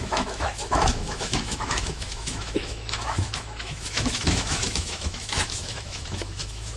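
An Alaskan Malamute and a Corgi playing together: a quick, irregular run of short dog noises and scuffles, with a couple of sharper hits along the way.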